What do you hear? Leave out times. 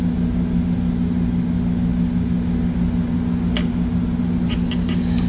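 Steady low electrical hum, with a few light clicks and taps of handling.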